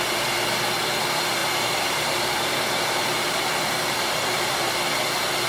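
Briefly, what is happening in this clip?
Electric bench grinder running steadily, its motor hum and whine under a constant hiss as small plastic slider pieces are shaped against the wheel.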